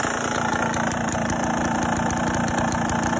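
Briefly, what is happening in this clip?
The Scorpa SY250 trials bike's Yamaha TY-Z 250 two-stroke single-cylinder engine running at idle.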